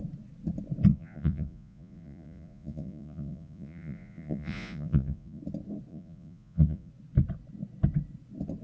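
Computer keyboard keys and mouse buttons clicking irregularly over a low rumble, with a brief higher-pitched squeak about four and a half seconds in.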